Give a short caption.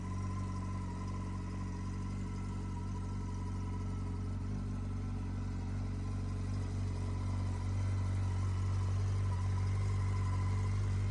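2007 Yamaha FZ1's inline-four engine, breathing through a Leo Vince carbon exhaust, idling steadily as it warms up after a cold start.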